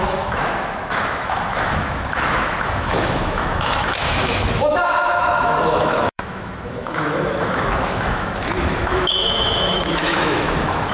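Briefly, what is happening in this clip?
Table tennis balls clicking off bats and tables in quick, irregular strokes, with rallies going on at more than one table in a hall.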